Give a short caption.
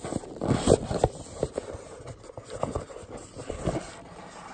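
A sealed cardboard trading-card box being unwrapped and opened by hand: intermittent tearing and crinkling of its packaging.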